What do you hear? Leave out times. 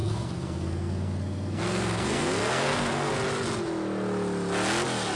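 Big-block 454 Chevy V8 with a long-duration camshaft idling lopey and uneven.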